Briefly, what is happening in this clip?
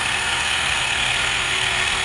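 Xiaomi Mi portable electric air compressor running steadily, a loud even motor-and-piston buzz, as it inflates a bicycle inner tube that is not fitted in a tyre.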